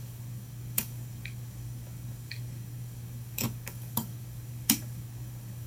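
A lock pick working the pins inside an old Corbin push-key padlock held under tension: a handful of faint, scattered metallic clicks and ticks, the sharpest about a second in and a few more near the end, over a low steady hum.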